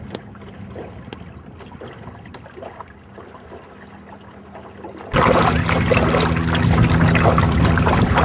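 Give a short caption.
Water lapping and trickling against the hull and outrigger float of a sailing kayak trimaran, with many small splashes.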